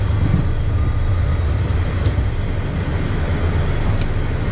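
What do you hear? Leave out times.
Twin turbofan engines of a Beechcraft Premier 1A heard from inside the cockpit during the takeoff roll and climb-out.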